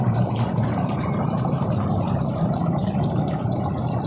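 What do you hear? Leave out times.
Steady low rush of water running in a garden fountain, with a few faint clicks from a birdcage being handled.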